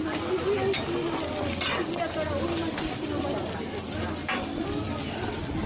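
Okonomiyaki sizzling on a hot teppan griddle, with metal spatulas scraping and clacking on the plate as they press and cut the pancakes; several sharp scrapes stand out over the steady sizzle.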